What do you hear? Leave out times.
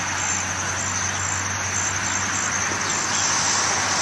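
Insects chirping in a steady, high, pulsing chorus.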